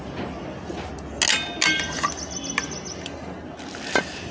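Milton Thermosteel stainless steel flask being handled and its plastic lid screwed on. Two sharp clicks come about one and a half seconds in, followed by a few lighter clicks and taps.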